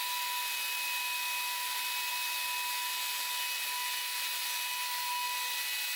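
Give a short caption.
Plunge router on a router sled running steadily while its bit mills across the face of a wide wooden slab to flatten it.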